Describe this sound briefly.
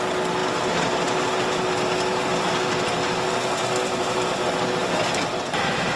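John Deere 1025R compact tractor's three-cylinder diesel running steadily under load. It drives a Tufline RTM72 PTO rotary tiller whose tines churn through the soil.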